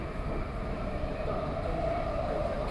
Touqianzhuang Station - Island platform
in the Touqianzhuang Station platform, Sony PCM D50 + Soundman OKM II